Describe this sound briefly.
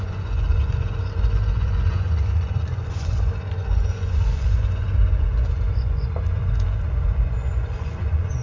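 Uneven low outdoor rumble, the kind of background heard from wind buffeting a microphone or distant traffic, with no distinct event standing out.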